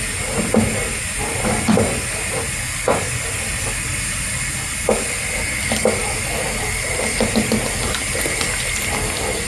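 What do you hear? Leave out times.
A thick sauce with chicken simmering in a frying pan on a gas burner.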